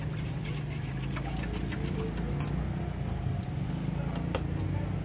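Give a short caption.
Steady low background rumble, with scattered light clinks and scrapes of a metal ladle and utensils against stainless steel bowls as a spicy salad dressing is mixed.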